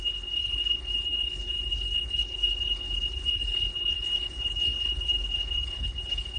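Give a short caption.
A steady high-pitched whine holding one pitch over a louder low rumble and hum, with a few faint knocks.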